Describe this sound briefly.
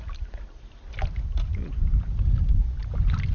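A canoe being paddled in to a rock shore: paddle strokes and water sounds over a low rumble.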